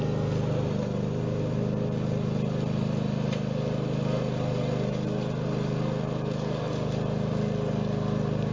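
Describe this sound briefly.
Husqvarna ride-on lawn mower running steadily while mowing grass, its engine note holding even throughout.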